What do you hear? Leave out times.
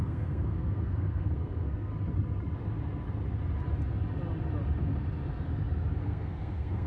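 Steady low rumble of road and engine noise inside a car cruising at highway speed.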